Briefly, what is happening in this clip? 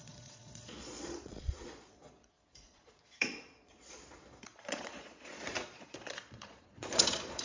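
Kitchen sounds of food being handled.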